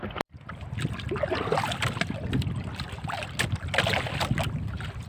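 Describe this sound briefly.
Water splashing and slapping against the hull of a small wooden outrigger boat (bangka) under way on open sea, with wind buffeting the microphone.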